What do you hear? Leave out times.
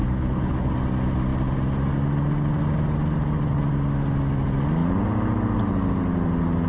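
Tandem paramotor trike's engine and propeller running steadily in flight.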